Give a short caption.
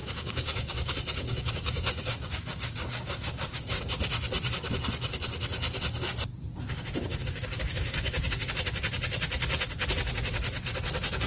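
Bristle shoe brushes scrubbing foamy cleaner over a sneaker's white leather and plastic Lego-brick panels in quick, rapid strokes.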